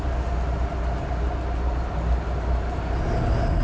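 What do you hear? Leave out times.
Twin Volvo Penta IPS drive engines running steadily at low revs while the boat is manoeuvred on the joystick.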